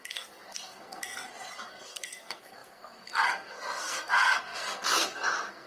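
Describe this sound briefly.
Metal fork clinking and scraping against a small bowl while eating spicy instant noodles, in short irregular clicks.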